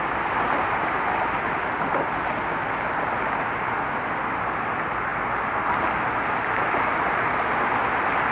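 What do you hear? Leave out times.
Steady road traffic: a continuous wash of car tyre and engine noise with no break.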